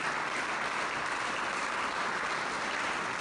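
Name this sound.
applause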